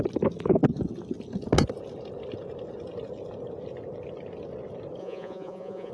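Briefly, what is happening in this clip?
Rainwater runoff pouring in a thin stream down a rock face and splashing, a steady pouring sound.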